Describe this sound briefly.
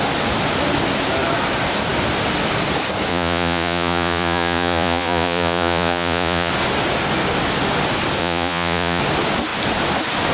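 Steady splashing of swimmers doing front crawl in an indoor pool, a continuous wash of water noise from arm strokes and kicks.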